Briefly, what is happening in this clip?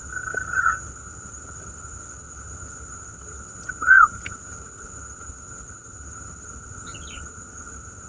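Green pigeons (punai) calling: a few short, loud whistles falling in pitch.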